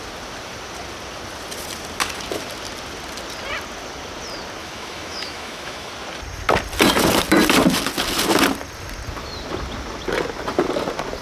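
A burst of loud clattering knocks lasting about two seconds, starting around the middle, with a few lighter knocks near the end, over a steady outdoor hiss and a few faint bird chirps.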